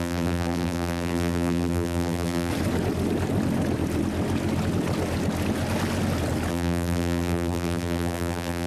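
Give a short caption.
Jet ski engine running steadily as the craft moves across the lake, with the rush of water along the hull.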